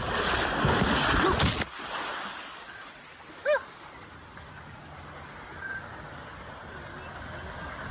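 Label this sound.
water slide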